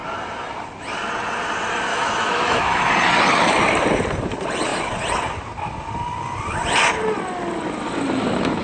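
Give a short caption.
Brushless-converted Losi Mini WRC RC rally car racing over a dirt trail toward the microphone and sliding to a stop, its electric motor and gears whining up and down with the throttle over the hiss of its tyres spraying dirt.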